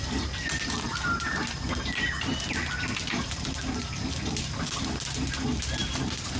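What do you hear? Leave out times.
Hand-pumped tube bellows puffing air into a charcoal furnace, with the charcoal crackling in many sharp clicks and birds chirping.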